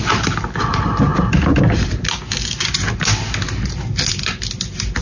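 Clear vinyl transfer tape crinkling and crackling as hands press it down and peel it back over a vinyl decal on a wooden board, with a few sharper snaps. The sound cuts off abruptly near the end.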